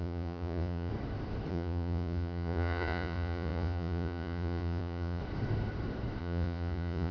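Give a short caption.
Rapid Marine Liner electric train (JR Shikoku 5000 series coupled with a JR West 223 series 5000 set) running at speed, heard from inside the leading car.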